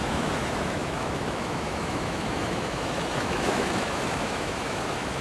頭城鎮大里里, Yilan County - Sound of the waves
Sound of the waves, On the coast
Zoom H6 MS mic + Rode NT4
Toucheng Township, Yilan County, Taiwan, 21 July 2014, 17:16